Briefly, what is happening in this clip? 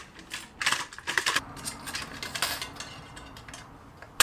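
Metal spokes clinking and rattling against each other, the hub and the fat bike rim as they are threaded through to lace the wheel. The clicks come irregularly.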